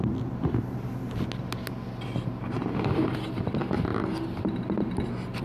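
Scattered light clicks, taps and knocks of a phone being handled and repositioned on a flexible mounting arm, over a faint steady low hum.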